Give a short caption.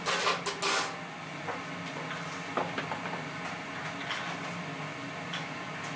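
Busy kitchen: irregular clanks and knocks of metal utensils against pans and dishes over a steady background hum.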